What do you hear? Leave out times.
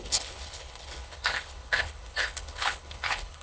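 Pork souvlaki skewers grilling over a charcoal fire, with many sharp crackles and pops from the coals and dripping fat.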